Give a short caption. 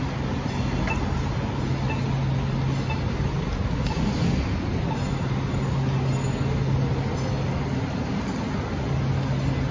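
Street traffic noise and a steady low rumble of riding, heard from a camera mounted on a moving bicycle, with a low hum that comes and goes.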